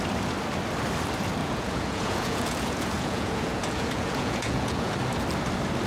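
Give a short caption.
Steady rush of wind and water aboard a coastal passenger ship under way.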